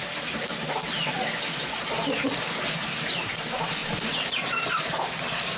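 Chickens clucking: a few short, scattered calls over a steady low background, the loudest a quick pair about one and a half seconds in and more near the end.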